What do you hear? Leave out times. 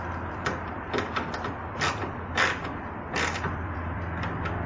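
Small bolts being driven by hand into the rivet nuts that hold a lightweight door panel to a BMW E36 door: irregular runs of sharp metallic clicks from the hand tool, over a low steady hum.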